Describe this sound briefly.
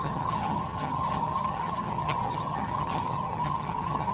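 Emergency vehicle siren in a fast yelp.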